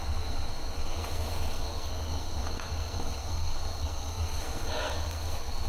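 Steady high-pitched insect trilling in two even tones over a constant low rumble, with a few faint rustles and clicks of movement in the grass.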